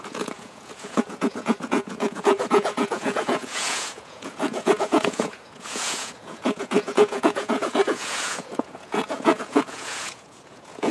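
The Kizlyar Kalibr combat dagger's blade sawing through a car tyre's rubber sidewall. It makes rapid rasping strokes with a squeaky drag, broken by a few brief hissing swishes. The blade goes through the rubber with no trouble.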